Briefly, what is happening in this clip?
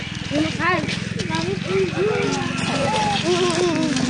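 People talking in high voices, with a steady low hum underneath.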